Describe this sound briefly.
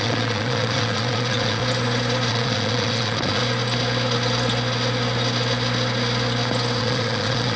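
Steady electric buzzing hum of an aquarium pump, with a few faint clicks scattered through it.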